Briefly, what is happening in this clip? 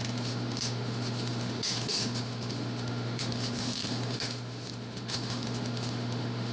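Crinkling and rustling of plastic wrapping around trading cards as it is handled and opened, in irregular bursts.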